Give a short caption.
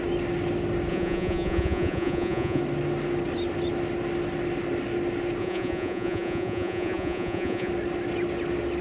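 Northern cardinal nestlings begging.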